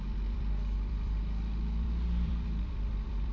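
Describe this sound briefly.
Inside an Optare Solo single-deck bus on the move: steady low diesel engine and road rumble.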